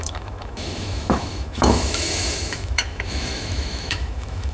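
Small metallic clicks and clinks as the relief-valve spring is pushed into a cast-aluminium oil pump housing and tools touch the metal, four sharp clicks in all, the loudest just under two seconds in.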